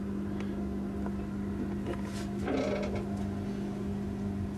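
A steady low electrical hum, with a short louder handling noise about two and a half seconds in.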